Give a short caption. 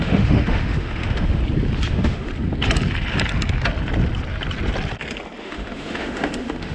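Wind buffeting the microphone of a mountain bike's on-board camera while riding fast downhill, over the rumble of tyres on a gravel trail and scattered knocks and rattles from the bike hitting bumps.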